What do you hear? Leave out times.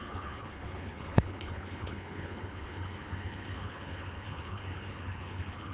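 Steady hiss and low hum of background noise.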